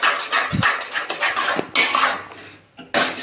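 A spatula scrapes and stirs thick, cooked gram-flour and buttermilk batter around the pan, making a quick run of scrapes and knocks against the pan. The stirring breaks off briefly about two seconds in, then resumes.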